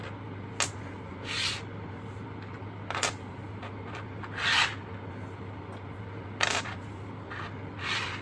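Small plastic miniature boxes being set down and slid into place on a hard tabletop by gloved hands. There are a few light clicks and short scraping rubs, one every second or two, and the loudest scrape comes about four and a half seconds in. A steady low hum runs underneath.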